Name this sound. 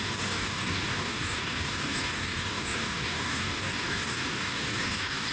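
insect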